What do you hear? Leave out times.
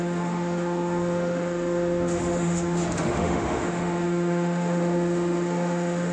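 Hydraulic light steel scrap baler running: a steady hum from its motor-driven hydraulic pump while the ram pushes a compressed bale out.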